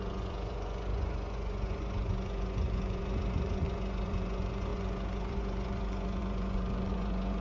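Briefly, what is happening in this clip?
Hyundai Mighty truck's diesel engine running steadily with a constant hum, driving the hydraulics of its truck-mounted crane as the boom swings down.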